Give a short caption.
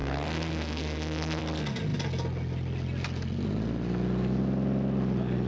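Jeep Cherokee XJ engine revving up and down under load as it crawls over rock, three rises and falls.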